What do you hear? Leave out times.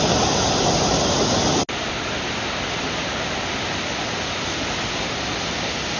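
Steady rush of falling water from Minoo Falls.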